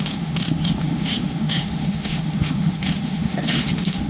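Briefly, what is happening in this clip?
Wood campfire crackling: irregular sharp snaps and pops over a faint steady low noise.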